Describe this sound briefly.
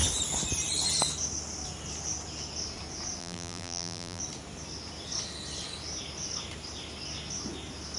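An insect chirping in a high, evenly pulsing trill.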